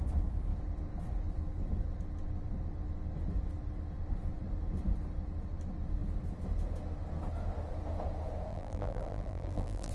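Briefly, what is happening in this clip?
Running sound of a JR KiHa 48-500 diesel railcar heard from inside the car: a steady diesel engine rumble and wheels running on the rails, with a few sharp knocks.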